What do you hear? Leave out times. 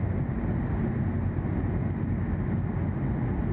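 Steady low rumble inside the passenger cabin of an E7 series Shinkansen running at speed.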